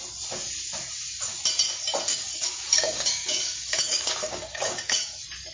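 A spoon stirring and scraping inside a stainless-steel mixer-grinder jar, with quick metallic clinks against the steel over a steady sizzling hiss that starts suddenly just after the beginning.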